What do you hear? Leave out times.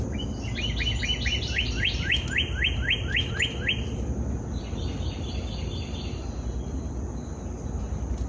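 Songbirds singing.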